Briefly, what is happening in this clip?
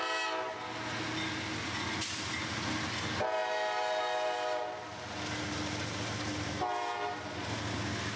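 A CSX diesel freight locomotive's multi-note air horn sounds about nine blasts, short and long, in repeated grade-crossing sequences. Under the horn, the rumble of the lead locomotives and the rolling train grows louder as it approaches and begins to pass.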